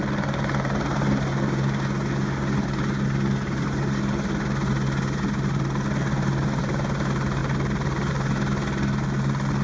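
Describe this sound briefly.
Eurocopter AS350 B2 A-Star single-turbine helicopter descending, hovering low and settling onto its skids. The rotor beats steadily under loud turbine noise.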